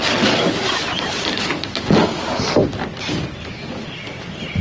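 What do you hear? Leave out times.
A metal straight edge being slid, pressed and tapped on a sheet of pink foam insulation board while a pencil line is marked along it: irregular scraping and rubbing with a few sharp knocks.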